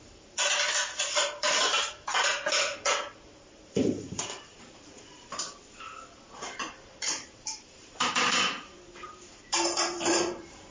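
Metal spoon and kitchen containers clinking, scraping and clattering in irregular bursts as utensils are handled, with a brief ringing clink about nine and a half seconds in.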